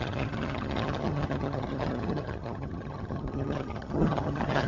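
Steady engine and road noise from a moving vehicle, with wind buffeting the microphone, and a brief louder sound a little after four seconds in.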